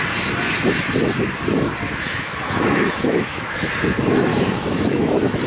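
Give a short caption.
Boeing 737 MAX's CFM LEAP-1B turbofans running at takeoff power during the takeoff roll, a steady jet noise with a faint high whine. Wind gusts buffet the microphone throughout, in irregular surges.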